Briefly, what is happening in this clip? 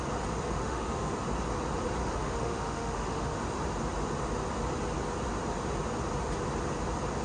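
Steady cabin noise inside an Airbus A321 in flight: the turbofan engines and rushing air make an even, constant drone with a faint steady tone running through it.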